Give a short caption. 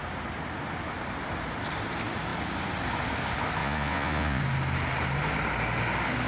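Road traffic on wet asphalt: steady tyre hiss and spray from passing cars, with a Scania coach's diesel engine passing by.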